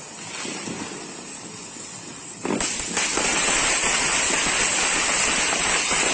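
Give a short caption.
Ground fountain firework spraying sparks with a steady hiss and a couple of sharp pops.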